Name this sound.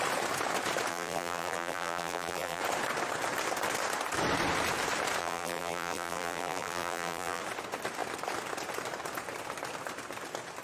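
applause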